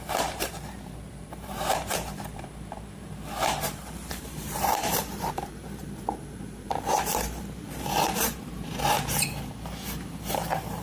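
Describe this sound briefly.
Kitchen knife cutting carrots and green beans by hand.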